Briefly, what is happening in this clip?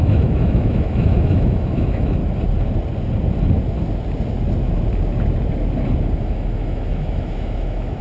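Low, steady rumble of a car driving slowly, heard through a camera mounted on its hood: wind and road noise.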